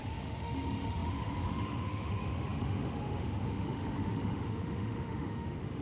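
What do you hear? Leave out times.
Alstom Metropolis metro train: its electric traction motors whine and rise steadily in pitch as it accelerates along the platform, over a heavy wheel-and-rail rumble.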